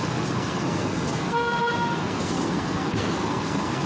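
Steady outdoor background rumble, with a brief steady pitched tone lasting under half a second about one and a half seconds in, and a single sharp click about three seconds in.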